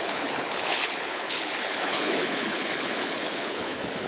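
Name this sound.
ocean waves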